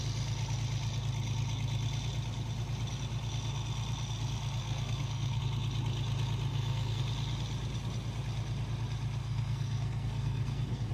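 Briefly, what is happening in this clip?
Diesel engine of the mud-dredging machinery running steadily at a constant speed, with a strong low drone.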